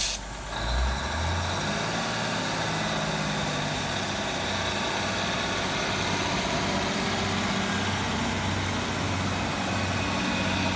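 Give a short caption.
Class 156 Super Sprinter diesel multiple unit pulling away from a station, its underfloor diesel engines running hard under acceleration.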